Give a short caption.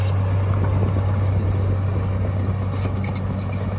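Heavy diesel earthmoving machinery running steadily with a deep, constant drone.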